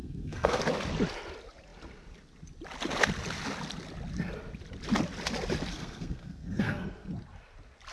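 Hooked tiger fish thrashing at the surface, splashing water in four bursts about a second apart.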